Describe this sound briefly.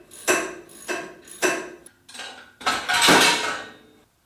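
MIG welder laying a bead on a steel engine-cradle tube, a continuous crackling sizzle.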